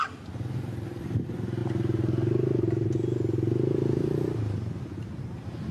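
A small engine passing by, a steady low hum that grows louder over a couple of seconds and then fades away, after a brief high squeak near the start.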